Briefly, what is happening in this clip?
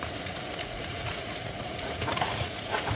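Plastic slotted spoon stirring and scraping saucy chicken bowtie pasta in a hot stainless steel skillet, over a soft sizzle from the pan.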